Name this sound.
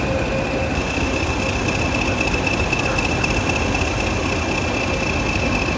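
diesel locomotive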